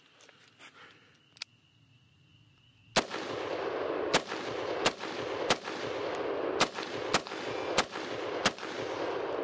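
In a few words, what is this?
rifle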